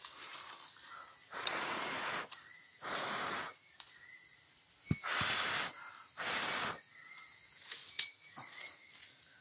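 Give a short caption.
Steady high-pitched drone of forest insects, with several short rustles of leaves and branches and scattered sharp twig snaps as someone moves through the tree.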